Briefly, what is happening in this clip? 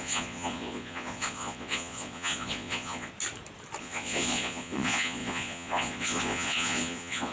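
Close-up eating sounds of rice and dal eaten by hand: chewing and lip smacks in irregular short clicks, with the soft squish of fingers mixing rice on a steel plate.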